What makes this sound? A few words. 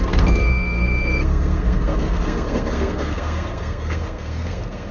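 engine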